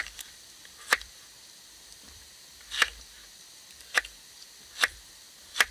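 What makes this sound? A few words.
knife chopping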